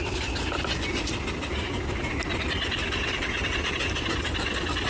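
Jindo dogs panting faintly and quickly, worn out from running.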